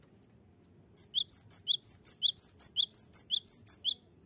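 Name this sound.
tit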